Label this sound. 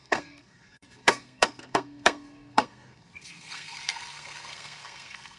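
pouring water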